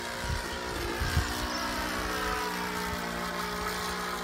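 ASP 61 FS four-stroke model aircraft engine, converted to run on petrol, running steadily in flight and turning a 12 x 8 three-blade propeller. Its pitch sinks slightly a second or two in as the plane passes, then holds. There is a low thump about one and a half seconds in.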